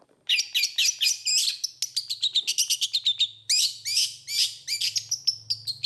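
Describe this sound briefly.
Long-tailed shrike singing: fast rattling phrases of many short notes, broken by short pauses.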